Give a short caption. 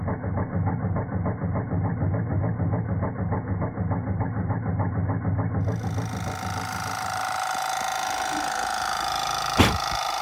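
SteamCo STC-01 model steam engine running.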